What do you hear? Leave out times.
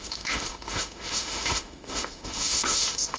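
A wooden spoon tossing shredded cabbage, carrot and fennel slaw in a stainless steel bowl.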